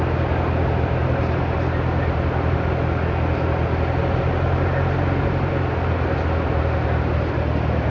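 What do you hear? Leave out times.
Cessna 172's engine and propeller droning steadily, heard from inside the cockpit as a loud, even drone with a low hum.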